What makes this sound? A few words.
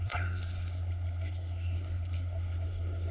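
air rifle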